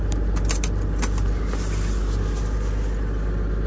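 Toyota Coaster's 4.2-litre 1HD-T six-cylinder turbo diesel idling steadily, heard inside the cabin. Within the first second and a half come several light metallic clicks from the catch and metal trim of a floor panel beside the gear lever as it is handled.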